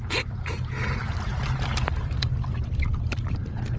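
Sea washing against the rocks with a steady low rumble, and a few light clicks and taps as a fishing hook is worked free of a fish's lip.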